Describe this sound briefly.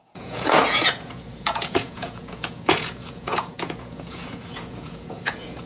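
Scattered clicks and knocks of a latch bypass tool working against the spring latch of a doorknob lock, with the wooden door being pushed against its frame.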